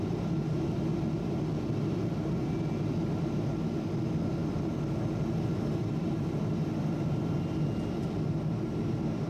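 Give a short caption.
Steady cabin drone inside a Boeing 777-200ER airliner on descent to land: jet-engine hum and rushing airflow heard from a window seat beside the engine, with a faint steady high tone above it.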